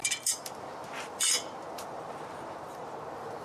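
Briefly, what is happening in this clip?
Hand hammer striking a red-hot railroad spike on an anvil.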